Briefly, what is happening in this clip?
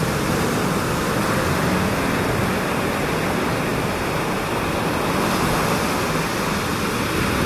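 Ocean surf.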